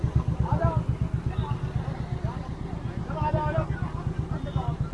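Motorcycle engine idling close by, a steady rapid low pulse, with people talking over it.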